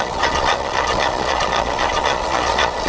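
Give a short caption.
SECR H Class 0-4-4T steam locomotive No. 263 running, heard close up from the locomotive itself: a steady hiss of steam over the clatter and rattle of the engine and wheels on the track.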